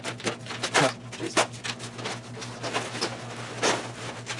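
Plastic wrapping crinkling and tearing as it is ripped off a large metal part, with irregular crackles and rustles.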